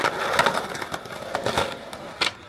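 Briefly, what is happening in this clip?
Skateboard wheels rolling on rough concrete, with a string of sharp wooden clacks and knocks as the board pops, scrapes and lands.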